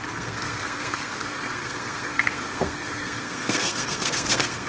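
Sliced mushrooms sizzling and simmering in beef broth in a frying pan: a steady faint hiss, with a short run of crackling spatters about four seconds in.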